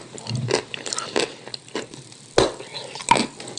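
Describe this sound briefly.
Biting and chewing crunchy chunks of water-soaked chalk.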